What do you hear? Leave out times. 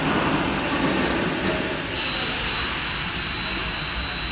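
Overhead crane running as its 1-ton lifting magnet raises a load of steel channel sections, a steady mechanical drone.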